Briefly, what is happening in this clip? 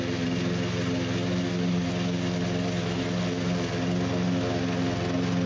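Walk-behind lawn mower's small engine running loud and steady at a constant speed.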